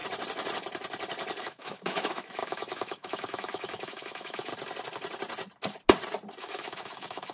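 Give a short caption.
Handheld plunger pump drawing air out of a vacuum storage bag full of clothes.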